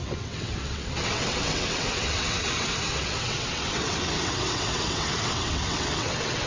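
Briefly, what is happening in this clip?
High-pressure water jet from a self-service car wash spray wand hitting a car's body, a steady hiss.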